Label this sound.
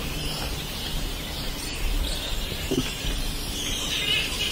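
flying-fox colony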